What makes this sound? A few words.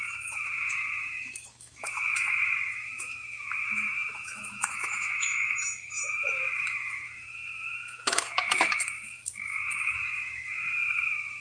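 frogs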